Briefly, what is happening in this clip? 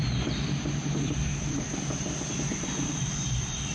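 Rainforest ambience: a steady high-pitched drone over a low rumble, with scattered short bird chirps.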